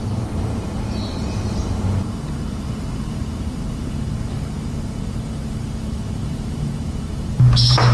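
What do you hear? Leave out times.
Irregular footsteps crunching and knocking on a gritty, debris-covered floor in an empty building. They come in two spells.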